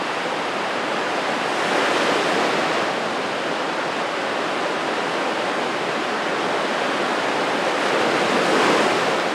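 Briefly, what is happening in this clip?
Small ocean waves breaking and washing up a sandy beach.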